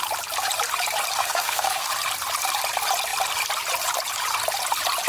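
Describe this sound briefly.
Small tiered concrete garden fountain running, water trickling and splashing steadily into the pond.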